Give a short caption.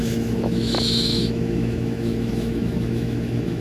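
Steady low electrical hum, as from a household appliance's motor.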